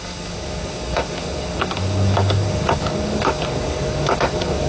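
Scattered keystrokes on a computer keyboard, about eight separate clicks a half second or so apart, over a faint steady hum.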